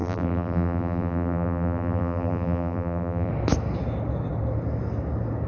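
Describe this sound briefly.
Airbus A320 jet engines rumbling on final approach, the sound slowly fading.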